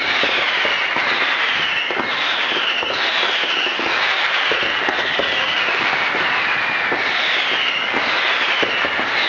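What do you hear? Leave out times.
Fireworks display firing without a break.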